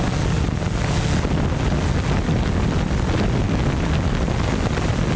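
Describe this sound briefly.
Multirotor propellers humming steadily, the pitch wavering a little.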